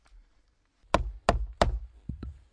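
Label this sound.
wood splitting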